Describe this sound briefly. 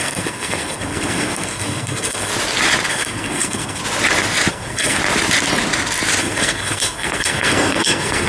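Hands in rubber gloves handling the small metal and rubber parts of an ATE brake master cylinder on a cloth-covered bench: scattered light clicks and clinks, with rustling of glove and cloth in between.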